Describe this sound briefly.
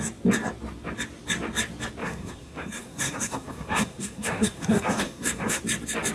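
Charcoal pencil scratching on drawing paper in many short, quick strokes, some louder than others.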